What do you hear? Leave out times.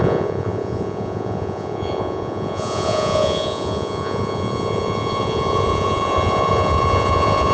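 Oslo Metro MX3000 train at a station platform pulling away: its electric drive whines and rises in pitch as it speeds up, and the running noise grows louder.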